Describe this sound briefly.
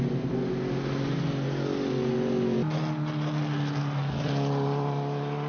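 Superbike engines revving high and accelerating hard, the pitch climbing in steps with short dips at each gear change. The passes are several separate clips spliced one after another, the sound cutting abruptly between them.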